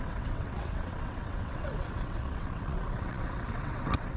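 Outdoor ambience: a steady low rumble of vehicles with faint background voices, and one sharp click about four seconds in.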